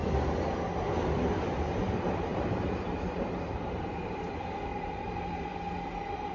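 Mitsubishi GTO-VVVF inverter-driven electric commuter train heard from inside the passenger car while running: a steady rumble of wheels on rail with a whine held at an even pitch.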